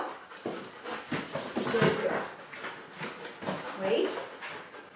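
A husky-type dog whining in short pitched cries, twice in the second half. Earlier there is a cluster of knocks and scuffs from paws and cardboard boxes as it climbs up onto them.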